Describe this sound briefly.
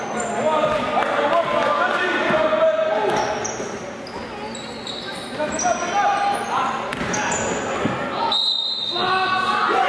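Basketball game on a hardwood gym court: the ball bouncing, sneakers squeaking, and players and spectators calling out and chattering, all echoing in the hall.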